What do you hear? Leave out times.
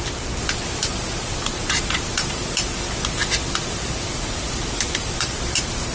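Scattered light clicks and taps of the small metal parts of a Philco shadow meter being handled and fitted together in the fingers, a few sharper clicks among them, over a steady low hum.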